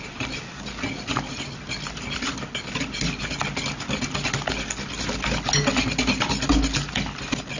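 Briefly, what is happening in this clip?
Wire whisk stirring egg whites, sugar and starch syrup in a glass bowl: wet swishing with the wires ticking and clinking against the glass.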